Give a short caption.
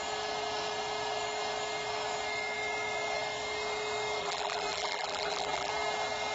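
Electric heat gun blowing steadily over wet epoxy resin, its fan giving a steady whirring hum.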